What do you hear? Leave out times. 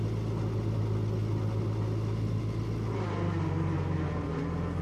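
Gasoline engine of a 1950s Yale forklift idling steadily.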